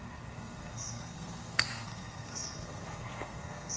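A golf club strikes a teed ball about halfway through: one sharp crack with a brief metallic ring. A bird repeats a short, falling high chirp about every second and a half, and a lighter click comes just after the start.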